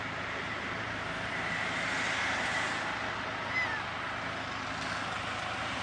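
Young tortoiseshell kitten mewing: two short, high mews falling in pitch, one about four seconds in and one near the end, over a steady background rumble.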